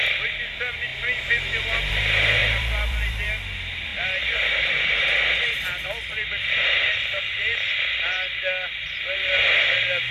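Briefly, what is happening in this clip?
A CB radio's speaker hissing with static, with faint, garbled voices of distant stations fading in and out through the noise as signals skip in from far away.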